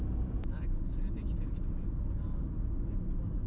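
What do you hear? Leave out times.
Steady low road and engine rumble inside a compact car's cabin as it drives along.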